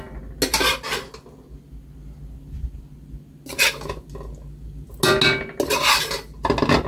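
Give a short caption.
Metal spoon scraping and knocking against a metal wok, scooping mixed vegetables out into a pot of rice.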